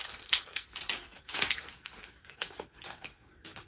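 A small packet being opened by hand: irregular crinkling and crackling, with a few sharper snaps, as the packaging is pulled apart.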